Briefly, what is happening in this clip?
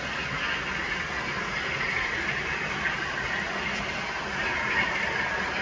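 Model trains running on a model railway layout: a steady running noise of small locomotive motors and wheels on the rails, with a few light clicks along the way.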